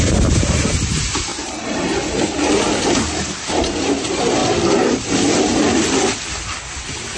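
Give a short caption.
Wind buffeting the microphone.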